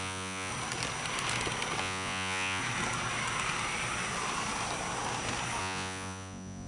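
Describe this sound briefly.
Model diesel locomotive running along the track: a steady whir of its motor and wheels on the rails.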